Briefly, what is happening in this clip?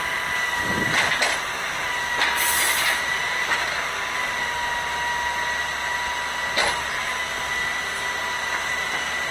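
Grapple truck's engine and hydraulic knuckle boom running as the grapple claw swings: a steady high whine, with several short hisses and a few knocks.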